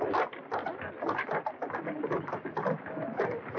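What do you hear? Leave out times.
Wagon train on the move.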